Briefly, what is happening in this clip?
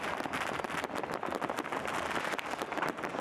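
Many fireworks and firecrackers going off at once: a dense, unbroken crackle of small cracks and bangs, loud throughout.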